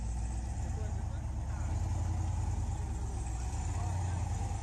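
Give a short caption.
Ram TRX's supercharged 6.2-litre Hemi V8 idling with a steady low rumble, blipped a little now and then.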